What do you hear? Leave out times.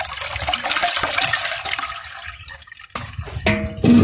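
Liquid from fermented banana fruit and peels poured from a large aluminium basin through a cloth sieve into a bucket.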